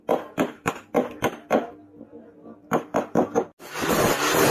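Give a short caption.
Chisel struck rapidly with a hammer, carving a wooden knife handle.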